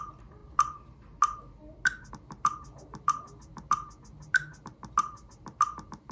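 Drum-practice web app playing back through computer audio: metronome clicks at 95 BPM, about one and a half a second, with a higher accented click on every fourth beat. Fainter kick drum and snare ghost-note hits fall between the clicks in a lightly swung rhythm.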